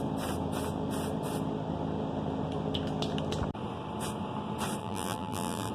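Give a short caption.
Aerosol can of Rust-Oleum white primer hissing in repeated short bursts as it is sprayed in passes, over a steady background hum.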